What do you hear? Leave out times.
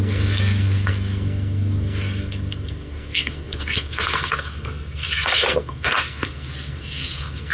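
A sheet of paper being handled, folded and smoothed flat by hand on a table: short, scattered rustles, crinkles and scrapes.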